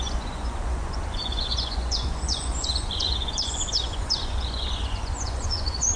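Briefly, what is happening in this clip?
Outdoor ambience: small birds chirping, with several short, quick trills and sweeping chirps, over a faint steady low rumble.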